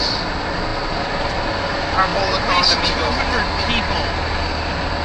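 Car travelling at highway speed: steady road and wind noise heard from inside the moving car.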